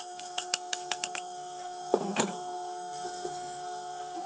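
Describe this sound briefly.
Diced spam and green onion sizzling in oil in a frying pan, stirred and scraped with a spatula.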